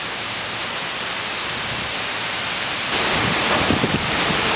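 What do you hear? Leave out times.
Heavy rain pouring steadily in a thunderstorm.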